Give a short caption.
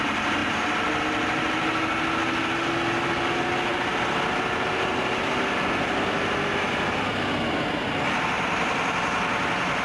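Diesel bus engine and road noise heard from inside a moving bus, running steadily with slow rises in pitch as it pulls through the gears.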